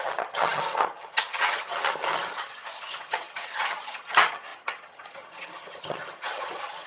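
Unpacking a boxed steel tire rack: cardboard and foam packaging rustling and scraping under handling, with irregular clicks and knocks and one sharp knock about four seconds in.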